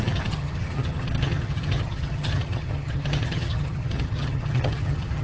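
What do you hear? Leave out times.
Wind rumbling on the microphone while riding a bike through a snowstorm.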